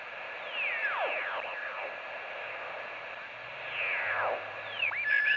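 Shortwave receiver audio while being tuned across the 20 m band in upper-sideband mode: steady band hiss with whistling tones that sweep downward in pitch twice as signals pass through, then a short rising whistle and a steady tone near the end as a station comes into tune.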